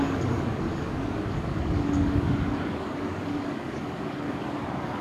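Diesel locomotive approaching from a distance, a steady rumble with a faint pitched tone briefly about one and a half seconds in.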